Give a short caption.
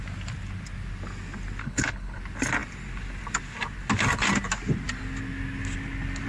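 Renault Laguna 2 keycard, with a bunch of keys hanging from it, clicking and jangling as it is pushed into the card slot on the centre console.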